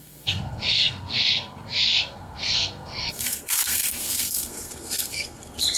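A bird calling in short, harsh notes, about two a second, for a few seconds; then a loud rustle of tomato leaves and stems as a ripe tomato is grasped on the vine, and a brief chirp near the end.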